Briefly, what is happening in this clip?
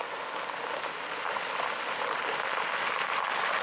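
An approaching Norfolk Southern mixed freight train: a dense clattering rail noise that grows steadily louder as the train nears.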